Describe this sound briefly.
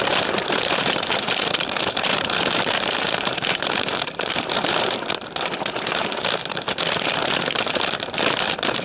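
Specialized Stumpjumper mountain bike riding a dirt singletrack, heard from a camera on the frame: a steady rush of tyre and trail noise mixed with dense, fast rattling of the bike.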